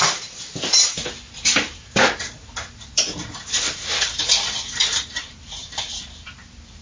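A five-arm metal chandelier and its hanging chain being handled and hooked up: a scatter of light clinks and clicks, with one louder knock about two seconds in.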